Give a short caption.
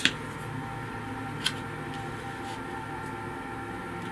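Tarot cards handled on a table: three sharp snaps of cards being flipped or set down.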